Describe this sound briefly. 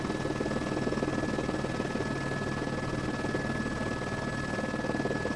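Helicopter cabin noise in flight.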